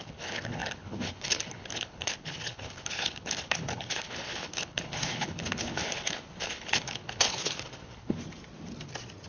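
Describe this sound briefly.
Paper-backed fabric pieces and paper templates rustling and crinkling as they are handled, in faint, irregular crackles.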